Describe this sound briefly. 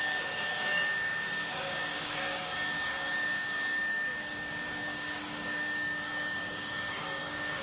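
Twin-spindle CNC router cutting grooves in an aluminium panel: a steady high spindle whine over a broad rush of air.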